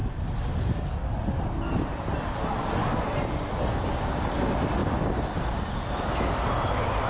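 Wind buffeting the microphone of a bike-mounted action camera while riding, a steady low rumble mixed with road noise.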